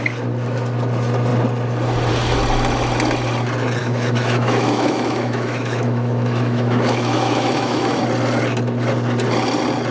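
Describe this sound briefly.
Drill press running with a steady motor hum while a Forstner bit bores into a wooden board with a rasping, cutting noise.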